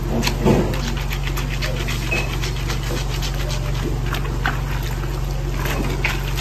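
Clothes being scrubbed by hand in a plastic basin of soapy water: irregular wet splashes and rubbing of fabric, a stronger splash just under a second in, over a steady low hum.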